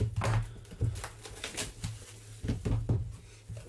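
A cardboard trading-card box being handled and set down on a tabletop: a string of short knocks and thumps, about half a dozen over four seconds, over a low steady hum.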